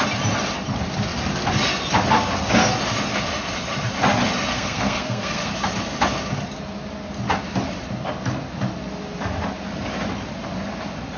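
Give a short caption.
Hitachi ZX210 hydraulic excavator with its diesel engine running steadily while the bucket digs into rocky sand, with frequent knocks and clatters of stone against steel.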